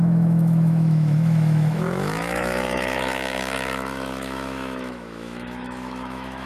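Rally-raid car's engine running hard at steady revs, then revving up about two seconds in and holding high revs, with a brief dip in revs a few seconds later. It cuts off suddenly at the end.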